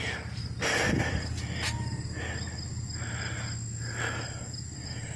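Insects trilling steadily at a high, even pitch outdoors, with a brief rustle about half a second in.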